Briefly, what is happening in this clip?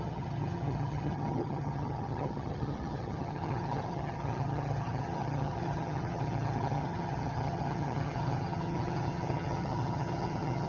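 JCB 3DX backhoe loader's diesel engine running steadily, a deep steady drone that weakens briefly a few times.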